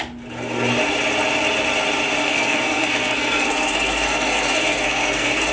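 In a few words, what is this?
pull saw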